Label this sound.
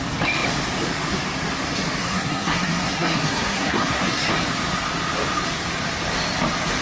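train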